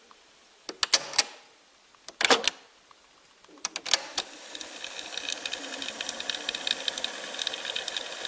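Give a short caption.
Teac A-170 cassette deck's piano-key transport controls clicking and clunking in three short bursts.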